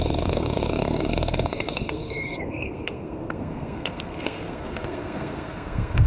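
An engine running with a fast, even beat that fades out about one and a half seconds in, followed by small birds chirping now and then.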